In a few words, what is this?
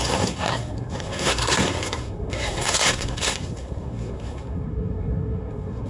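meat pounding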